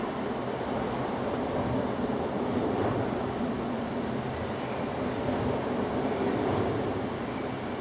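Steady low rumbling noise that swells a little through the middle, with a few faint, brief high chirps.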